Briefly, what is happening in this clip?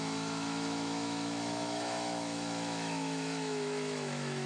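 Chevrolet small-block V8 in a 4x4 pickup running hard at high revs under load, pulling a sled.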